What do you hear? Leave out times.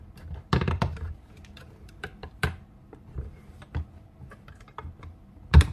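Irregular clicks, knocks and clatter of metal tools and parts as an old Makita 1125 planer is taken apart by hand, with a few louder knocks.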